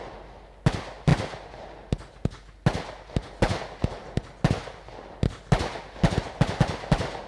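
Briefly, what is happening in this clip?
A 512-shot, 20 mm Lesli 'Dezemberfest' compound firework cake firing.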